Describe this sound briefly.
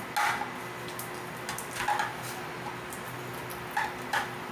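Knife blade scraping and clicking against a metal baking pan while prying out ginger candy stuck to the bottom: a few separate scrapes and taps.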